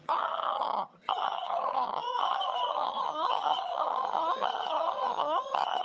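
High-pitched vocal wailing and screaming with a wobbling, warbling pitch, broken by a short gap about half a second in. These are exaggerated mock cries of lovemaking.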